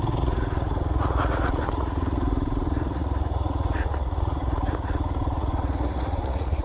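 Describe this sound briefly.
Motorcycle engine running steadily while riding along a rough dirt track, with a constant low rumble and no change in pace.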